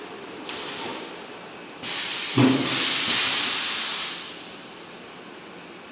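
Luggage vacuum forming machine cycling: a short hiss of air about half a second in, then a louder hiss lasting about two and a half seconds, with a clunk partway through.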